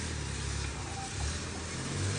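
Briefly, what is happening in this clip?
Small pickup truck engine running at low revs as the truck drives in slowly, its pitch rising and falling a little as it manoeuvres.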